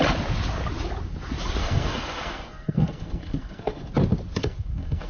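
Wind buffeting the microphone and water lapping around a kayak, with a short splash just after the start and a few sharp knocks about three and a half seconds in.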